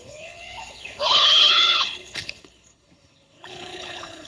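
A goat bleating twice: a loud, quavering call about a second in and a shorter, quieter one near the end. A brief sharp click falls between the two calls.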